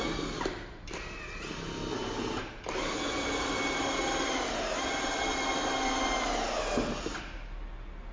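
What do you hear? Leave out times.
Cordless drill spinning a hole saw through the stock rear bumper of a Lada Niva Travel, the motor whining steadily as it cuts.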